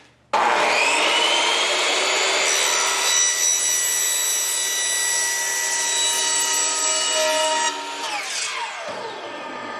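Hitachi C10FCH2 10-inch compound miter saw switched on about half a second in, its motor whining up to speed and running loud and steady as the blade is brought down through a 3-inch PVC sewer pipe. Near the end the trigger is let go and the motor winds down with a falling whine.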